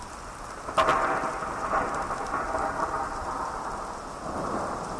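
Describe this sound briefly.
Steady rain falling.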